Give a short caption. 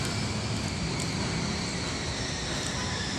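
Steady outdoor background rumble with no clear single event, heaviest in the bass.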